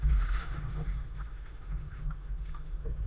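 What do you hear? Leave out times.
Water splashing and lapping against a moving kayak, with repeated short splashes over a steady low rumble on a camera mounted near the waterline.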